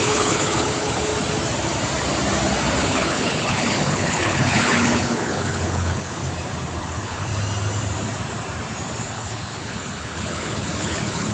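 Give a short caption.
Busy street traffic: cars, minibuses, a truck and motorcycles passing close by in a continuous mix of engine noise.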